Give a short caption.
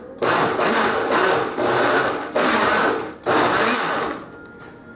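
Personal countertop blender chopping a thick, chunky seafood-and-water mix.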